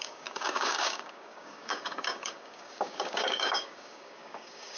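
Ornate metal drawer pulls being handled: sharp metallic clinks and rattles as they knock together, in small clusters about one and a half seconds in and again about three seconds in.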